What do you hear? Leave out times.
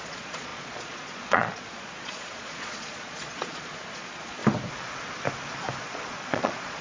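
A steady background hiss with faint, papery crackles as a garlic clove is peeled.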